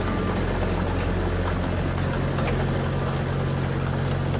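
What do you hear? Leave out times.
Crawler bulldozer's diesel engine running steadily, its pitch shifting a few times.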